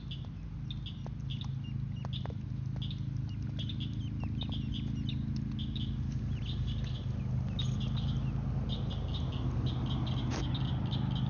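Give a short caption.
Ducklings peeping.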